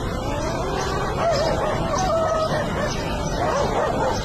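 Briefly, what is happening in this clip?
An animal whining.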